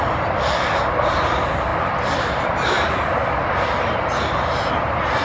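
Distant highway traffic: a steady rush of passing vehicles.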